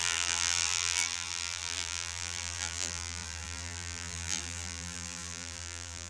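Tamarind water poured into a hot steel kadai of frying spine gourd: a sizzling hiss that is loudest in the first second and dies down. A slotted steel spoon stirring the pieces makes a few sharp clicks against the pan.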